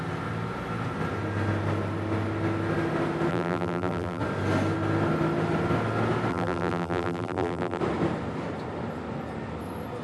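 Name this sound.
bus engine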